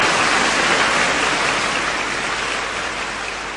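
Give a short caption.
Audience applauding, heard on a live concert recording, as soon as the orchestra's final chord ends. The applause is steady.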